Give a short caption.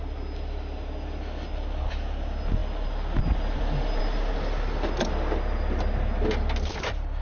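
Heavy diesel engine running steadily.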